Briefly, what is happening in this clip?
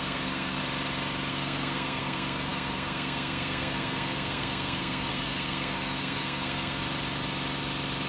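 Tata truck diesel engines running steadily.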